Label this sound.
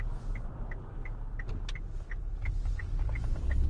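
turn signal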